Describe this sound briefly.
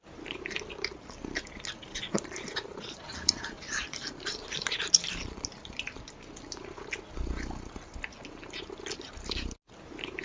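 Several kittens eating raw meat from a shared tray: a dense, irregular run of wet chewing and smacking clicks, with short soft low sounds from the kittens mixed in between bites.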